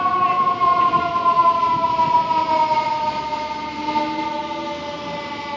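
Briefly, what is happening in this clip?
Fire engine siren sounding as the truck pulls away.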